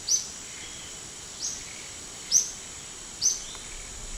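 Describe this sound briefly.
Natural outdoor ambience: a steady high-pitched insect hum.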